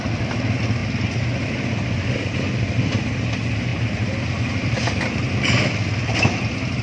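Several quad bike (ATV) engines running as a line of them drives past, a steady low drone, with a few short clicks about five and six seconds in.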